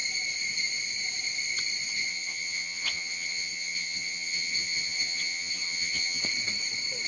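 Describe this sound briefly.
Insects droning with a single steady high-pitched tone that never wavers.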